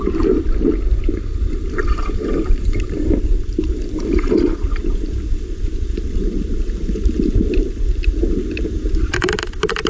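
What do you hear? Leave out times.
Muffled underwater sound picked up by a submerged GoPro: a steady low rumble of moving water.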